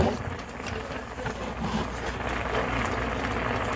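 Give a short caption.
A few sharp knocks and clacks of cookware being handled.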